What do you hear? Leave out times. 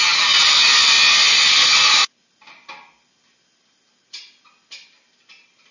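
Angle grinder in a cut-off stand slicing through square steel tube with an abrasive disc.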